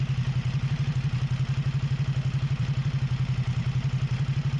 Sound effects > Other mechanisms, engines, machines
puhelin clip prätkä (5)
Motorcycle, Ducati, Supersport